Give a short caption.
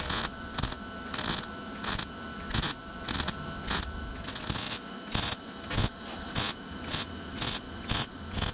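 MIG welding arc crackling in short, evenly spaced bursts while a gap in rusty sheet metal is filled.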